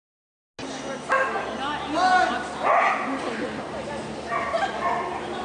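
A dog barking and yipping, with people's voices behind it, starting abruptly about half a second in.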